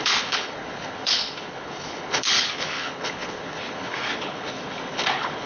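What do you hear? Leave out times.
Small hard objects being handled and set down on a workbench cutting mat: a handful of short, sharp clicks and knocks at irregular intervals.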